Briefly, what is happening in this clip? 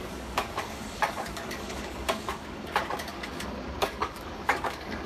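Automatic wire chain making machine running, feeding wire through its straightening rollers and forming it into links.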